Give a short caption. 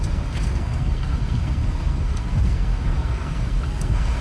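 Car cabin noise while driving slowly on a rough unpaved road: steady low engine and road rumble.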